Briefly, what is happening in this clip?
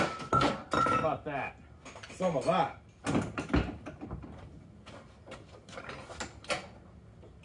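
Hammer blows on a metal transmission adapter clamped in a bench vise.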